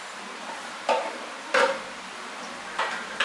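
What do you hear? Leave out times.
About six short, sharp clacks at uneven intervals.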